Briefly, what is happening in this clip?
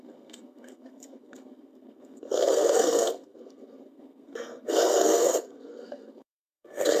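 A child slurping soup off a spoon.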